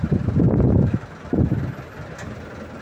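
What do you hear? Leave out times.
Truck engine running steadily to drive the hydraulics of a truck-mounted telescopic crane as its boom is raised and extended. Irregular low rumbling gusts come and go over it.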